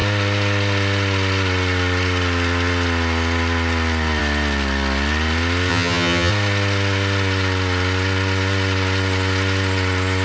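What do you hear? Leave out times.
Two-stroke gas engine of a portable rail drill running at high speed while its hole saw cuts a bolt hole through a steel rail.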